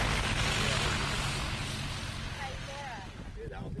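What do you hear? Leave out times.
Single-engine light propeller airplanes taxiing with their piston engines running steadily.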